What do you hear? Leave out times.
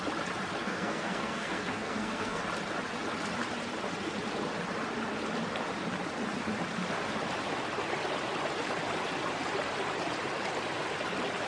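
Forest stream running steadily, a continuous rush and trickle of flowing water.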